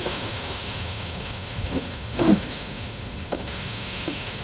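Pork sizzling on a wire grill over charcoal, a steady crackling hiss as the sugary marinade chars on the meat. A brief, slightly louder sound about two and a half seconds in.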